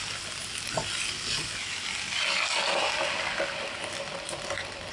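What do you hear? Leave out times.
Mixed vegetables (carrots, baby corn, green beans) stir-frying in hot oil in a non-stick wok.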